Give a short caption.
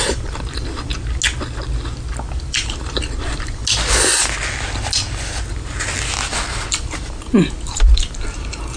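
A person biting and chewing boiled corn on the cob close to the microphone, with irregular wet crunches and mouth clicks.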